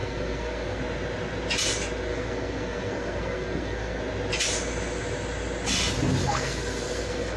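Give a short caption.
Train restroom toilet running its flush cycle: short hissing sprays of rinse water into the stainless-steel bowl.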